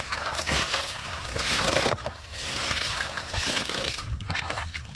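Water splashing and sloshing as a hand scoops wet sand out of a plastic toy truck bed standing in shallow water and sweeps water through it to rinse it clean, in several surges of splashing.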